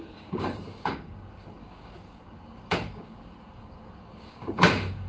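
Four sharp clunks and knocks of a door or lid being handled at a washing machine, spaced unevenly, the loudest about four and a half seconds in.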